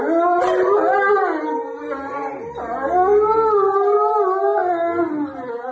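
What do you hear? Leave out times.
A large wolf-like dog howling in long, wavering, drawn-out notes, with a small child howling along at the same time.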